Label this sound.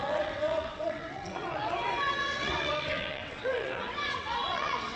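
crowd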